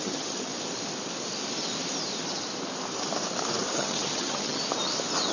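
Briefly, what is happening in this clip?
Wind rustling through a field of ripe wheat, a steady hiss.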